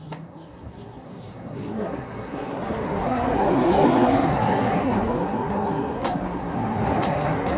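A passing motor vehicle rises to its loudest about halfway through and then eases off slowly. Near the end come two light clicks of a wrench on the bracket bolts.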